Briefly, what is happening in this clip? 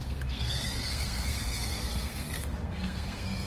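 Electric drive motor and gearbox of a toy RC rock crawler whining as it drives across grass.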